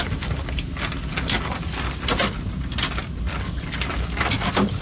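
Cast net being handled in a wooden boat as fish are picked out of the mesh: irregular clicks and knocks, about two a second, over a steady low rumble.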